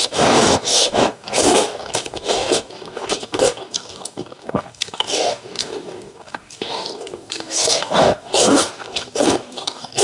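Slurping and chewing of handmade wheat noodles in broth: a string of quick wet slurps and mouth sounds, heaviest near the start and again near the end.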